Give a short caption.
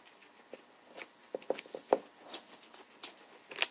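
Guinea pigs crunching and chewing pieces of raw carrot.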